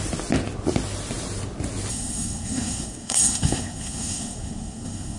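Handling of a cardboard board-game board and sheet of playing pieces: a few light clicks and taps, the sharpest about three seconds in.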